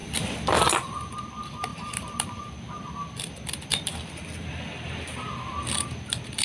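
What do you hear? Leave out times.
Small spring-type thread snips cutting satin ribbon: sharp snips at irregular intervals, with the ribbon rustling as it is handled between cuts.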